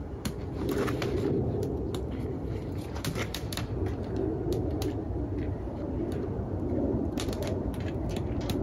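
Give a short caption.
Wood campfire crackling, with irregular sharp snaps and pops.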